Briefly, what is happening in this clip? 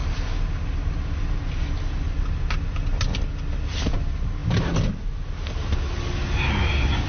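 A vehicle engine idling steadily with a low rumble.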